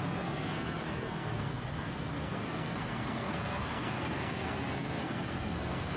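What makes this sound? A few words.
bus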